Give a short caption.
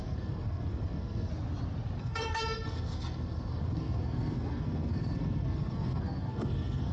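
Street traffic noise, a steady low rumble of idling and passing vehicles.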